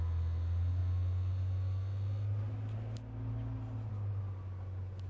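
A moving vehicle's engine and road noise: a steady low rumble with a faint whine that slowly rises in pitch.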